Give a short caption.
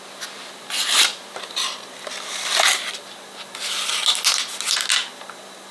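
Parchment baking paper crinkling and tearing in irregular bursts as it is peeled off a baked cheesecake.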